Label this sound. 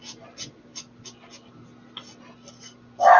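dog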